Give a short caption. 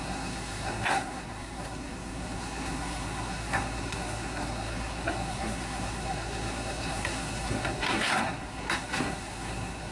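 Hitachi crawler excavator's diesel engine running steadily as it pushes over rubber trees.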